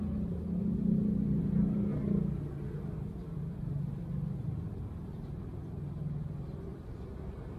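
A motor vehicle engine running nearby with a low, pitched hum, loudest about one to two seconds in and then easing off.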